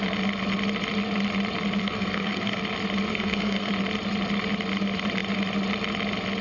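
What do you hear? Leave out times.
Kamov Ka-26 helicopter engines running steadily: a loud, even drone with a strong low hum.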